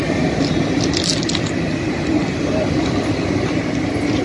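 Indian Railways passenger coaches rolling past close by: a steady rumble of wheels on rail, with a few sharp clicks a little over a second in.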